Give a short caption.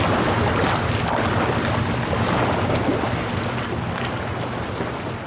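Seawater washing and lapping: a steady rushing hiss with small splashes that slowly fades out.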